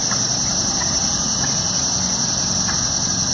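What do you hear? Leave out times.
Steady high insect chorus over a low steady rumble.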